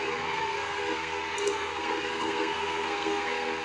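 Steady background hum made of several even, unchanging tones, over a constant hiss.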